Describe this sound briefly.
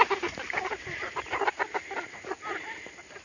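A flock of backyard chickens clucking and pecking in wood-chip compost.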